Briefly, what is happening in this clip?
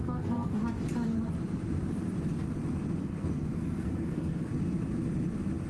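A cabin attendant's announcement over the aircraft PA, heard over the steady low rumble inside the cabin of a Boeing 787-8 as it taxis after landing.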